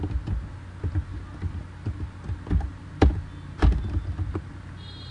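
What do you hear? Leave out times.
Typing on a computer keyboard: irregular key taps.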